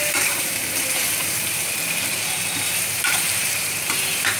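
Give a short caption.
Taro (arbi) pieces and onion-tomato masala sizzling in a metal kadai while a slotted metal spatula stirs and scrapes through them, with short clicks of the spatula on the pan.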